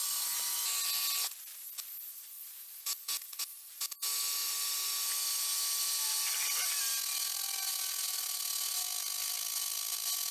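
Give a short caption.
Compressed-air blow gun hissing in long blasts as it blows dirt and brake dust out of a pickup's rear drum brake. The hiss stops and starts again a few times.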